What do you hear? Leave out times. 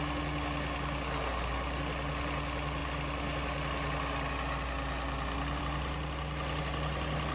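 Caterpillar D5 crawler dozer's diesel engine running steadily at low speed as the dozer crawls and turns on its tracks.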